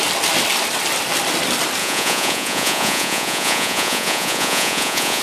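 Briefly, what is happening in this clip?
Heavy monsoon rain coming down hard as a steady, even hiss, with runoff pouring off the roof edge.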